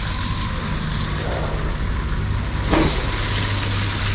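Low, steady hum of a car engine idling nearby, with a single sharp click about three seconds in.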